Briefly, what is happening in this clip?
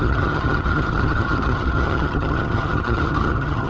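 Vehicle cruising at steady speed: an unbroken low engine and road noise with a steady high whine running through it.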